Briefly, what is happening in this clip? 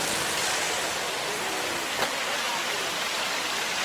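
Plaza fountain's falling water making a steady splashing hiss.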